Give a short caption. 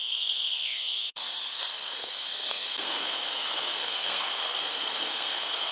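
Steady high buzzing drone of forest insects.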